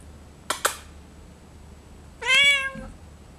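Bengal cat giving a single meow of about half a second, a little under two and a half seconds in. A brief double click comes about half a second in.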